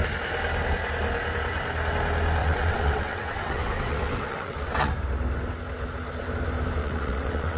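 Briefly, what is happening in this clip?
2004 Bobcat S300 skid steer's turbo diesel engine running steadily as the machine drives and works its lift arms, the engine note swelling and dipping under load. Three brief sharp knocks stand out along the way.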